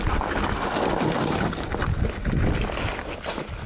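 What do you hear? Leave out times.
Mountain bike riding down a loose, rocky trail: tyres rolling over stones and gravel, with frequent clicks and rattles from the bike over the bumps, and wind on the microphone.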